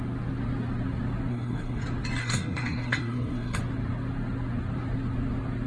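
A few light clinks and taps of tea utensils on porcelain, between about two and four seconds in, as tea leaves are spooned through a funnel into the teapot. Under them runs a steady low hum.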